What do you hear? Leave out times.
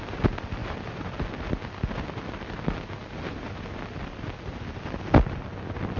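Hiss and crackle of a worn 1930s optical film soundtrack.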